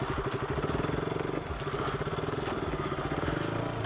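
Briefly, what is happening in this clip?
KTM RC sport bike's single-cylinder engine running steadily as the bike is ridden down a rocky dirt track.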